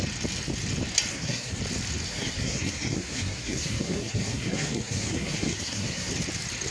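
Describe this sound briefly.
Wind buffeting a phone's microphone and tyres rolling on asphalt while riding a bicycle: a steady low rush that swells now and then, with no engine sound.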